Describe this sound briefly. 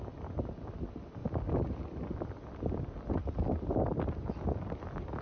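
Wind buffeting the microphone in uneven gusts, with a heavy low rumble.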